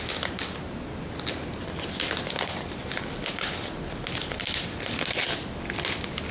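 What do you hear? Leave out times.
Kraft paper crinkling and crackling in short, irregular snaps as fingers pinch and shape a folded origami model.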